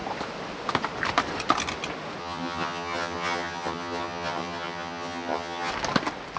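Pack horses walking on a rocky trail, with irregular hoof clops and knocks on stone, over the steady rush of a creek.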